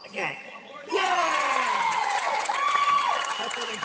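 Basketball game sounds in a gym: sneakers squeaking on the hardwood floor and voices calling out as players scramble under the basket and run back up the court, getting busier about a second in.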